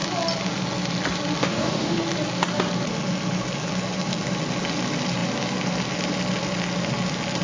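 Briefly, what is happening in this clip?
Lamb and onions sizzling steadily on a hot domed cast-iron jingisukan grill pan, with a few sharp clicks of metal tongs against the pan.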